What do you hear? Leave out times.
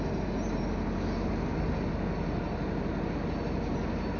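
Detroit Diesel Series 50 four-cylinder diesel of a New Flyer D40LF bus, heard from the rear of the cabin.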